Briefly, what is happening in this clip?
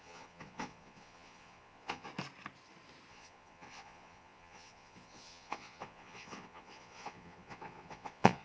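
Hands handling and opening a cardboard product box: scattered taps and scrapes of cardboard, with denser rustling and scraping as the flaps and lid are worked loose.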